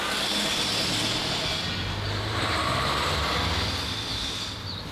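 A motor vehicle's engine running with a steady low rumble, growing louder for a couple of seconds in the middle and then easing off.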